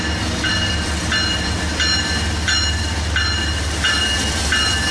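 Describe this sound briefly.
Union Pacific GE diesel freight locomotives passing close by, with a heavy, steady engine rumble.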